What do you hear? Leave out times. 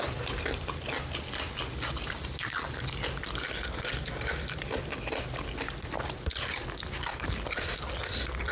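Close-miked eating sounds: crisp crunching bites into raw vegetables such as cucumber.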